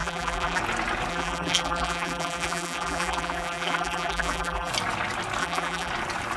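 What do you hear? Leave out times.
Mushroom cream sauce simmering in a frying pan, a steady bubbling hiss as the sauce reduces.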